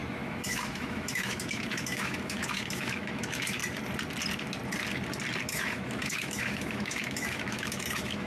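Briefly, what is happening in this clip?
Mussels being stirred in a wok.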